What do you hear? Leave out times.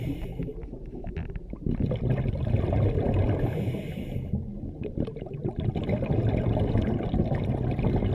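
Scuba regulator breathing heard underwater.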